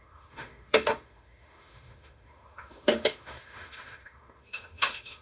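Wooden chopsticks clicking and knocking against a frying pan of soy-braised eggs and pork: a few sharp taps, about a second in, near three seconds, and twice close together near five seconds.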